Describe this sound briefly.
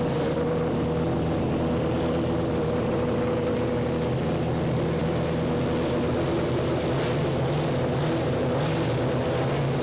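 Race car engine running at a loud steady idle.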